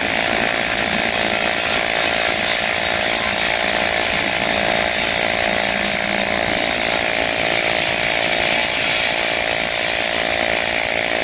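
AC TIG welding arc on aluminum pipe, buzzing steadily with a constant hiss while the bead is laid by dabbing filler rod into the puddle.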